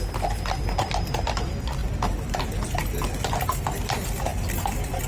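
Household Cavalry horses' shod hooves clip-clopping at a walk on stone paving, several horses' steps overlapping in an uneven run of sharp strikes.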